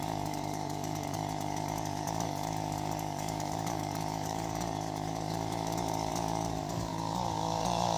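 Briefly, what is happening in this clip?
Gas string trimmer engine running soon after a cold start. After a moment of near silence it idles with a few uneven blips of the throttle, settles into a steady higher run.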